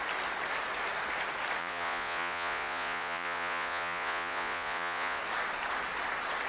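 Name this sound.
audience applause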